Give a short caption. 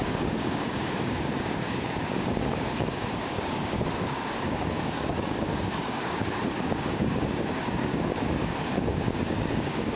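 Big ocean surf.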